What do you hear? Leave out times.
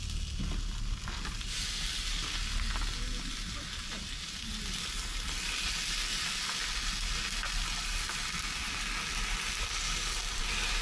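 Bacon frying in a pan on a Cadac gas camping cooker.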